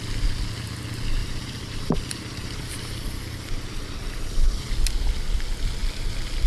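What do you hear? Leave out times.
Wind buffeting the microphone: a gusty low rumble that swells and drops, with a few sharp clicks.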